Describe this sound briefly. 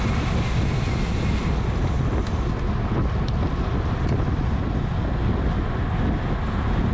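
Steady, loud wind noise buffeting the microphone of a camera carried on a road bicycle at race speed.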